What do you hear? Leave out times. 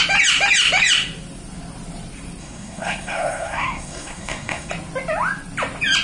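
Indian ringneck parakeets calling.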